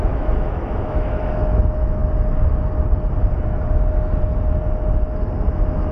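Jet airliner engine noise: a steady rumble with a thin, steady tone held over it.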